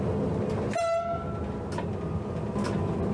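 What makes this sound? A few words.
train horn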